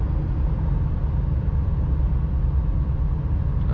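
Semi truck's diesel engine running steadily, heard from inside the cab with low road rumble as the truck turns. Near the end a short pitched, voice-like sound begins.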